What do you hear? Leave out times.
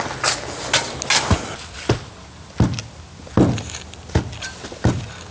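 Soil shoveled and dumped into a trench.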